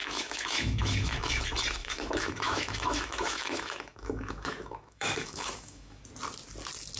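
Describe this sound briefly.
Slime being mixed and squeezed by hand with powder worked into it.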